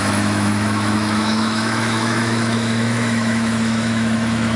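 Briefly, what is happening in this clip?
Heavy diesel truck engines running with a steady low hum as trucks drive past on the road.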